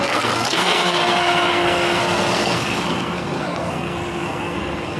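Small RC boat's brushed electric motor whining at a steady pitch over a hiss of water spray, with a sharp hit under a second in. The sound slowly fades as the boat runs away across the river.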